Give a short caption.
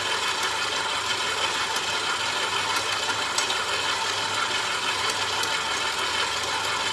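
Stand mixer motor running steadily at one speed, with a few faint light clicks.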